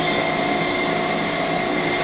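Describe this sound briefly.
Camshaft grinder running steadily with a mix of motor hum tones while its grinding wheel finishes a main bearing journal of a Viper V10 camshaft under flowing coolant.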